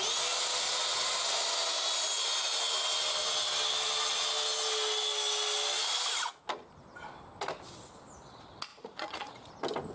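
Track saw crosscutting a wide jointed softwood plank on its guide rail to square the end: the motor whines up to speed, holds a steady note through the cut for about seven seconds, then cuts off suddenly. A few sharp knocks follow.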